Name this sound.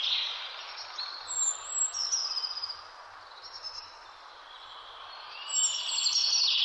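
songbirds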